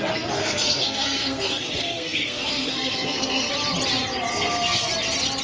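A crowded cage of young domestic canaries chirping and twittering all at once: a dense, unbroken chorus of overlapping high calls and short trills.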